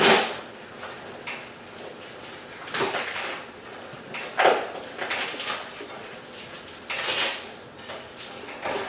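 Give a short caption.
A deer's hide being pulled and worked off the hanging carcass by hand.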